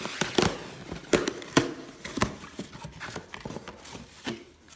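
Cardboard shipping box being cut open with scissors and handled on a wooden table: irregular knocks and taps, with rustling of the cardboard flaps between them.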